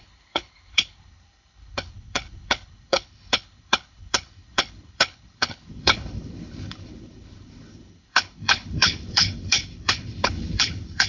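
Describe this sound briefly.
Hatchet chopping at a wooden stake held upright on the ground.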